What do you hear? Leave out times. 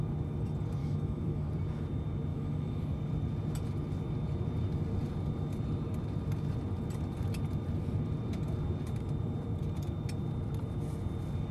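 Steady cabin hum of an Airbus A340 taxiing after landing, its engines running at low power, with several steady tones over the rumble.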